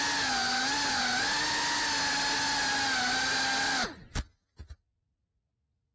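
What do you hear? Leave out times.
FPV racing quadcopter's motors and propellers whining loudly, heard from its onboard camera, the pitch wavering up and down with the throttle.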